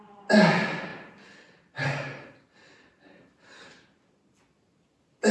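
A person breathing hard from exertion: three loud, forceful exhales, about half a second in, about two seconds in and near the end, each tailing off over about a second, with a few faint breaths between.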